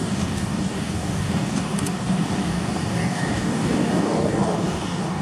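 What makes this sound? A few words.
vehicle engine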